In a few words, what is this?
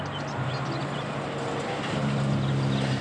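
truck engine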